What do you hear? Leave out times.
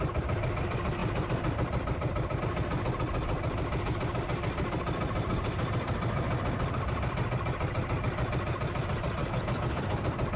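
Small engine of an outrigger fishing boat running steadily at trolling speed, with an even, rapid throb.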